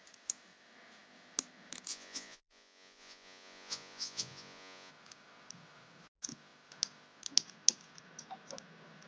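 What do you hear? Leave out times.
Snap-off utility knife blade scraping and trimming the edges of a small moulded key, making irregular sharp clicks and short scrapes.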